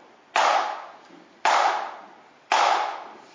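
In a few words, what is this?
bell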